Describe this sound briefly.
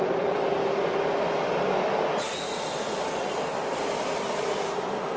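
Czech Railways (České dráhy) electric locomotive passing slowly at the head of a passenger train, with steady running noise and a faint whine that rises a little in pitch.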